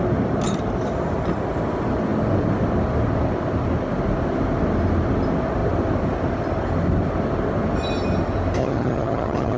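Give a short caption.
Workshop din of large engine lathes running: a steady mechanical rumble.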